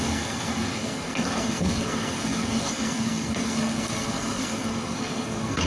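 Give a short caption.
Chicken in masala sizzling steadily in a nonstick frying pan as it is stirred with a wooden spatula, with a few light clicks of the spatula on the pan.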